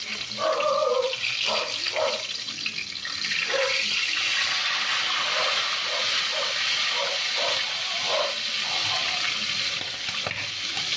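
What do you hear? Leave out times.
Pork belly frying in hot oil in a wok.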